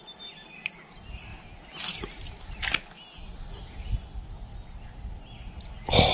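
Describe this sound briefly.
A bird singing a quick series of repeated high chirping notes over a quiet outdoor background, with a few faint clicks in between.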